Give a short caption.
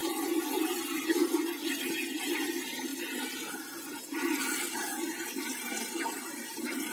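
Hand milking of a buffalo.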